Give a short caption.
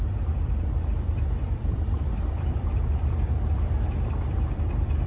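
Ship engines running in port: a steady low hum with a fainter rushing noise over it.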